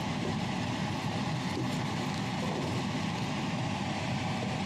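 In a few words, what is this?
hum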